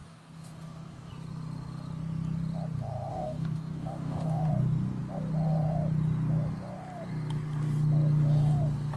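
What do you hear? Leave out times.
Spotted doves cooing: a low, drawn-out cooing in long phrases.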